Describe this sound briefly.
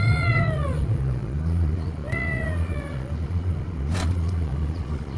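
Kitten crying in fear of a larger cat.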